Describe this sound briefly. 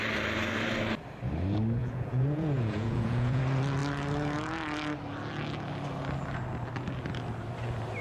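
Off-road race truck's engine revving hard and repeatedly as it climbs and crawls over rough dirt, the pitch rising and falling with each burst of throttle.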